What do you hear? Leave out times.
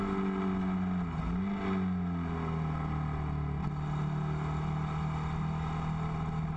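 Ducati Multistrada's L-twin engine running under way at cruising speed, heard close up with wind and road rush.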